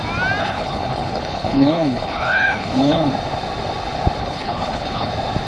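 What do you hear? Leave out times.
A domestic cat meowing faintly.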